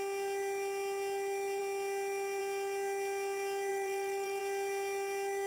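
Fire station siren sounding the alarm: one loud, steady tone with no rise or fall.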